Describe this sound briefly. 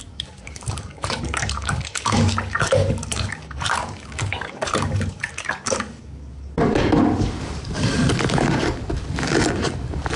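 Slime being squeezed, stretched and peeled by hand: a dense run of sticky clicks, pops and squelches.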